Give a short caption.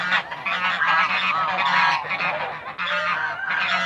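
A flock of domestic geese, African and Toulouse, honking without a break, many short calls overlapping.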